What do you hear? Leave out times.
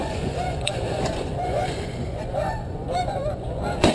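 A flock of geese honking in flight.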